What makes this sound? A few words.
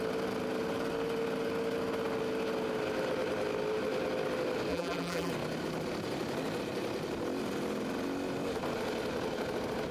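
dirt bike engine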